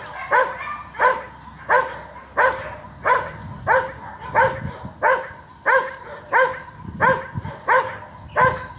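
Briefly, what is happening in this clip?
Dog barking steadily and rhythmically at the helper in a hiding blind: the hold-and-bark exercise of IGP protection work.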